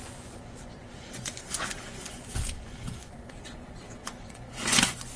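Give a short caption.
A cardboard shipping case of trading-card boxes being handled and set down, making knocks and thumps.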